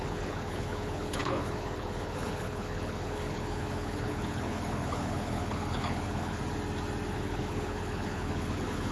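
Steady hum of a cooker extractor hood fan, with a single sharp knock about one and a half seconds in.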